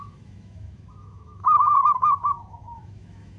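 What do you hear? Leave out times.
Zebra dove (Indonesian local perkutut) singing.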